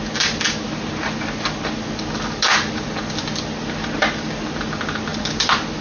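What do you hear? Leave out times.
Irregular sharp clicks and small snaps as a flexible-filament 3D-printed wallet is pried apart by hand along its printed fold.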